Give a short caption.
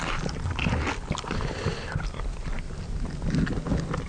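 Zombie chewing and biting.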